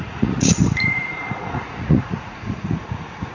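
A sharp clink about half a second in, followed at once by a short, steady ding-like ringing tone. Low, irregular thumps run underneath.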